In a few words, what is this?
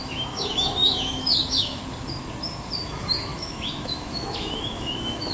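bird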